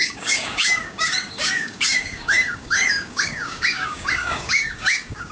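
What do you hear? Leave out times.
Maltipoo puppy yipping and whining.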